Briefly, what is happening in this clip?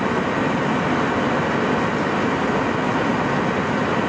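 Airbus A321 cabin noise in cruise: a steady rush of engine and airflow noise, with faint steady high-pitched whine tones running through it.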